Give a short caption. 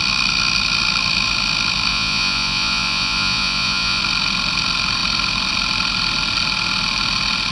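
Areal Technology MD2085 85 MB 2.5-inch hard drive, a roughly 3000 rpm drive with glass platters, seeking continuously during a seek-time test.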